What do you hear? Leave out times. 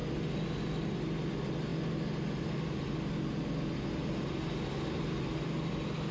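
Helicopter cabin noise in steady cruise: the even drone of the engine and rotors, with a faint thin high whine running through it.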